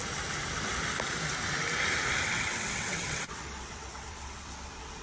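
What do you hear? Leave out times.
Steady rumble and hiss of a camper van on the road, heard from inside the cabin, with two brief sharp clicks.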